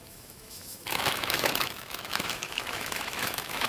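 A clear plastic bag crinkling as it is handled, starting about a second in.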